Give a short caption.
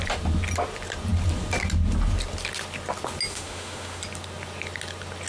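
Domestic cat crunching dry kibble from a ceramic bowl.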